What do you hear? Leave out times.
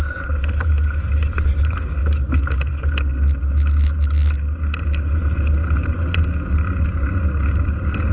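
Wind buffeting the camera microphone on a moving mountain bike, with tyre and road noise. It is a steady, heavy low rumble with frequent small clicks and rattles from the ride.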